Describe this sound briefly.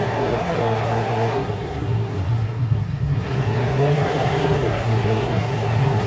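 Demolition derby vehicle engines running over a steady low rumble.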